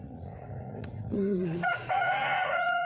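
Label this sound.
rooster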